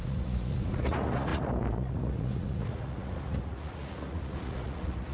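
Boat underway at speed: its engine hums steadily beneath heavy wind buffeting on the microphone and rushing water. The engine hum drops lower about three seconds in.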